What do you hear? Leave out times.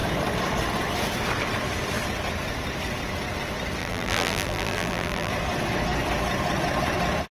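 The freshly repaired GDI engine of a 2014 Hyundai Santa Fe idling steadily after a bearing repair, running fine.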